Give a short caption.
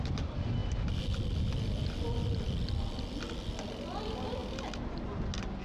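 Riding sounds from a road bicycle: a continuous low rumble of wind on the microphone and tyres on paving, with scattered sharp clicks and rattles from the bike.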